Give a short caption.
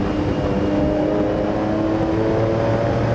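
Lamborghini Diablo SE30's 5.7-litre V12 pulling under way, heard from just above the engine cover over road and wind noise. Its note climbs and falls again several times.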